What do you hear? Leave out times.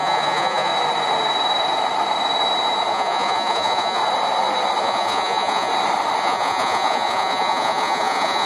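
Boeing 767 freighter's jet engines running at taxi power close by: a loud, steady rush with a high, even whine.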